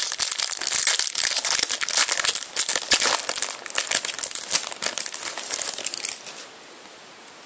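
Foil wrapper of a Panini FIFA 365 trading-card packet crinkling as it is handled and opened: dense, crackly rustling that stops about two-thirds of the way through.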